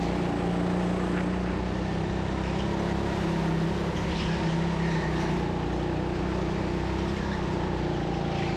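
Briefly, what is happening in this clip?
Go-kart motor running as the kart laps, heard onboard, its pitch rising and falling as it speeds up and slows for corners.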